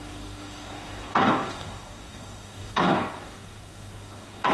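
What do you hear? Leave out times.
A whip lashing a man's bare back in a slow, regular flogging.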